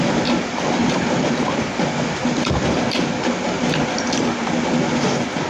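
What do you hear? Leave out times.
Close-miked eating sounds of a person chewing soft noodles: wet squishy chewing and mouth smacking, with scattered short clicks.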